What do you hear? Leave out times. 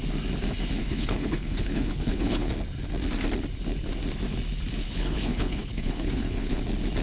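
Mountain bike ridden over rough trail: a steady low rumble of wind on the camera microphone, with constant small rattles and knocks from the bike.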